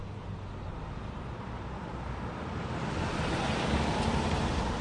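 A car passing on the street, its tyre and road noise swelling to a peak about four seconds in, then easing slightly.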